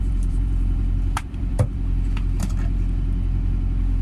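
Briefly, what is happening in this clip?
Fishing boat's engine running with a steady low drone.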